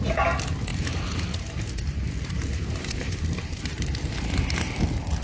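Wood campfire crackling: many small, sharp snaps scattered irregularly over a steady low rumble.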